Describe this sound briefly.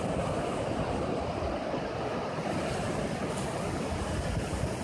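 Ocean surf breaking and washing up the beach in a steady rush.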